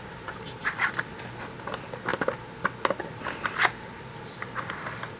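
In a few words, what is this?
puzzle toy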